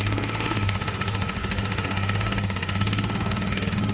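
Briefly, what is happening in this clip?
The small engine of a miniature Mack dump truck runs steadily, with its pitch wavering slightly as it creeps along.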